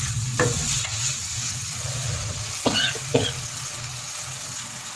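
Chicken and onion pieces sizzling as they fry in a nonstick pan, stirred with a wooden spatula. There is a steady hiss with a few short knocks and scrapes of the spatula against the pan, two of them close together about three seconds in.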